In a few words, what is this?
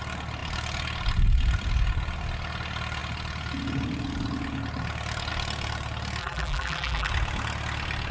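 tractor engine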